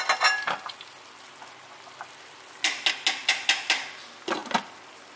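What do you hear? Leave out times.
Metal kitchen utensils clinking and scraping against a pot and bowls in short bursts while pig offal is stirred and reblanched in hot water.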